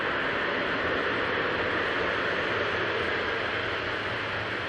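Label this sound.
jet engine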